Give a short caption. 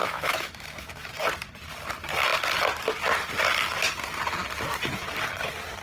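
Inflated latex modelling balloons squeaking and crackling as they are rubbed, squeezed and twisted by hand into a balloon figure.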